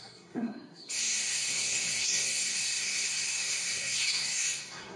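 A loud, steady electric buzz at one even pitch that starts abruptly and runs for nearly four seconds before cutting off. A short thump comes just before it, and faint short chirps from caged budgerigars sound around it.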